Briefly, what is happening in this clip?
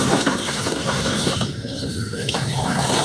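Tap water running into a sink, with short knocks and clatter scattered through it as things are handled and washed under the stream.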